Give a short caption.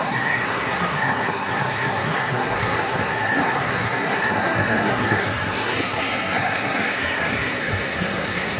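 Jet airliner flying overhead: a steady engine roar with a thin high whine.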